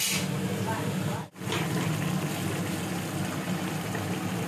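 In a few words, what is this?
cookware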